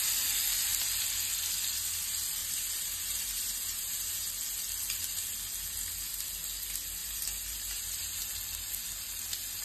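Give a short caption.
Kingfish steaks coated in red masala sizzling in hot oil on a flat tawa pan.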